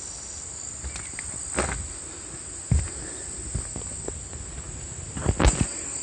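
Footsteps on weathered wooden deck boards: a few soft knocks, then one sharp thump about five and a half seconds in. Insects buzz steadily at a high pitch throughout.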